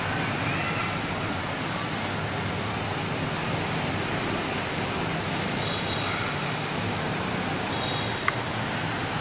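Steady outdoor background noise with a low rumble, crossed by faint, short, high rising chirps every second or two.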